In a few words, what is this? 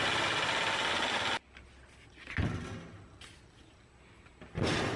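metal shear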